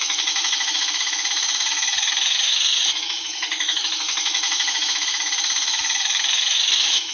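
Auto rickshaw engine sound, a fast steady rattle, with brief dips about two and a half seconds in and near the end.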